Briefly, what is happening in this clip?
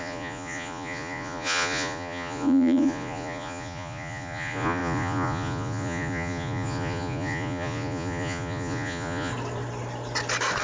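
Steady faint water trickle and low hum of an aquarium filter.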